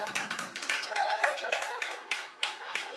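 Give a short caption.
A small group of people clapping and laughing, the claps coming singly and unevenly rather than as a dense roar.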